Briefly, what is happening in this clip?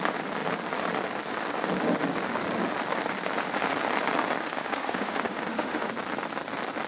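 Heavy rain pouring onto a lake's surface and the muddy bank, a steady hiss of drops.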